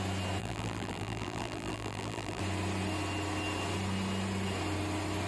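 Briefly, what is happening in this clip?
Hyster reach stacker's diesel engine running steadily while it handles a shipping container.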